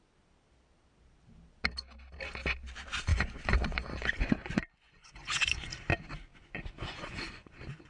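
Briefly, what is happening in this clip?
Close-up handling noise on a small action camera as it is swung around on its mount: rubbing, scraping and knocking right at the microphone.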